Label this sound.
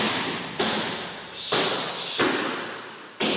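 kick pad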